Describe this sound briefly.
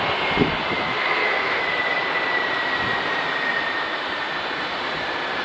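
Boeing 737-400 freighter's CFM56-3 turbofan engines running at low power as it taxis after landing: a steady jet rush with a whine that falls slowly in pitch.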